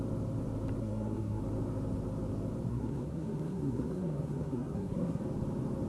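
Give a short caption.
Fiat Ducato van's 160 hp diesel engine and tyre noise heard from inside the cab while driving at a steady speed.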